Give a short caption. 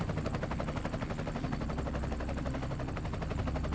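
A fast, even rattle of clicks over a low, steady hum.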